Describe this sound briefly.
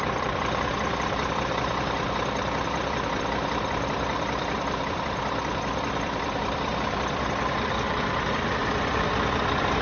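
Scania R450 truck's 13-litre straight-six diesel engine idling steadily.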